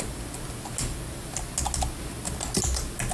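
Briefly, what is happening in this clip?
Computer keyboard being typed on: faint, irregular key clicks as code is edited.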